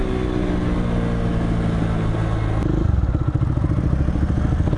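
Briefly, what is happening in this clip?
Honda CBR125R single-cylinder four-stroke engine with an aftermarket Ixil Hyperlow exhaust, heard from the rider's seat.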